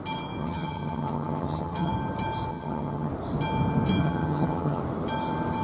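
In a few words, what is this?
crossing bell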